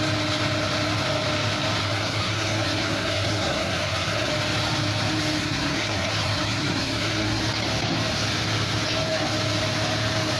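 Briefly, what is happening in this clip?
Kobelco SK75 crawler excavator's diesel engine running steadily as it digs, a constant hum.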